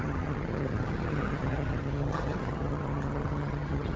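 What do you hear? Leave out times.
Motorcycle riding through city traffic: a steady mix of its own engine, the surrounding cars and trucks, and a low rumble, with a few short clicks.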